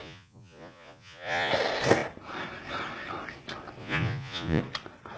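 A person eating close to the microphone: irregular bursts of chewing and breathing noises.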